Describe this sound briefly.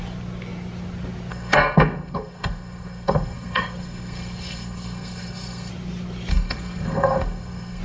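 A rolling pin with wooden handles rolling out bread dough on a granite countertop.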